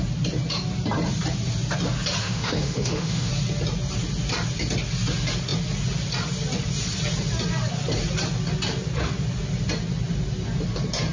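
Stir-frying in a wok: a metal ladle scraping and knocking against the wok over sizzling food, with a quick run of knocks near the end. A steady low hum runs underneath.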